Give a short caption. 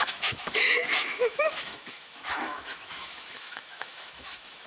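A puppy play-fighting.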